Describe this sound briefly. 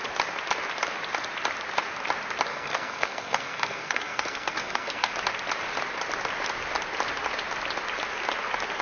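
Concert audience applauding, with one clapper close by standing out in steady, evenly spaced claps.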